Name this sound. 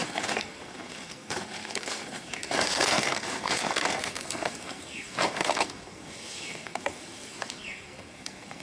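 dry leaves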